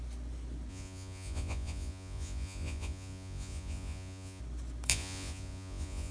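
Fingers twisting and rolling a strip of cotton wick: faint rustling and small scattered clicks, with one sharper click about four and a half seconds in, over a low steady hum.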